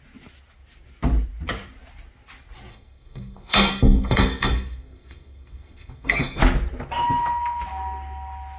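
Wooden closet door being handled and shut: a series of knocks and thumps, the loudest about four seconds in. About seven seconds in, a two-note chime sounds, a higher note and then a lower one, and both ring on and fade slowly.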